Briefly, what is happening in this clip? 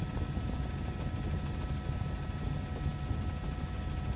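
Helicopter rotor and turbine noise heard from on board, a steady low-heavy drone with thin steady whining tones.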